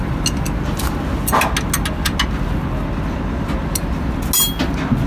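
Hand tools working on a steel truck gearbox: a run of light, irregular metallic clicks, then one louder clink with a short ring about four seconds in, over a steady low background rumble.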